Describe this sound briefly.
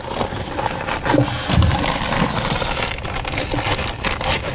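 Continuous crinkling and rustling, as of material being handled.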